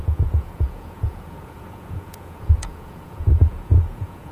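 Irregular low thumps on the microphone, several a second, over a faint steady hum, with a few faint sharp clicks about two and a half seconds in and near the end.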